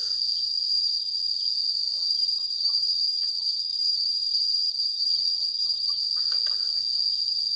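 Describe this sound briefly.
Steady, shrill insect chorus holding two high, unbroken tones without a pause.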